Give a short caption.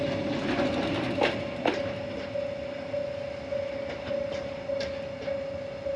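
EF65 electric locomotive hauling a train of rail-carrying flat wagons past. The wagons' wheels rumble on the track and clack at irregular intervals over rail joints.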